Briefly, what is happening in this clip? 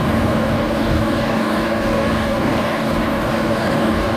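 Bizon Super Z056 combine harvester running while threshing rapeseed: a steady hum from its diesel engine mixed with the rattle of the threshing machinery.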